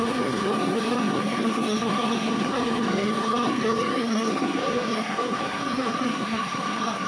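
Automatic wire rope cutting machine running: a steady mechanical hum with a constant high whine over it.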